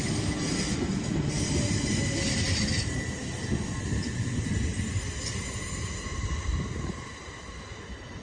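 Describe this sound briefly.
Southern Class 377 electric multiple unit moving out along the platform, a rumble of wheels on rail with a steady high-pitched wheel squeal.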